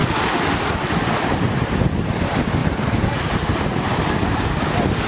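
Wind buffeting the microphone over the steady wash of small sea waves at the shoreline.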